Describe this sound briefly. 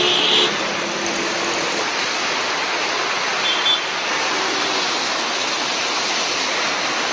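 Heavy rain and traffic on a wet city street.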